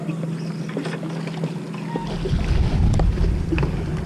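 Wind gusting on the microphone, a low rumble that starts about two seconds in and is loudest around three seconds, over a steady low hum, with a few short light clicks.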